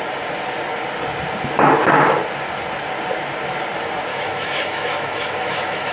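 Two loud clattering knocks of kitchen utensils about one and a half seconds in, then the faint ticking and scraping of a wire whisk stirring a creamy cheese sauce in a frying pan.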